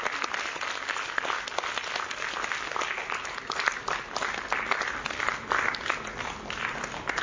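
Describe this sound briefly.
Audience applauding.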